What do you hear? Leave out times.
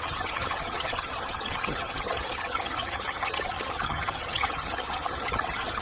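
Shallow stream of water trickling over a flat rock ledge and pouring into a still pool, steady and faint.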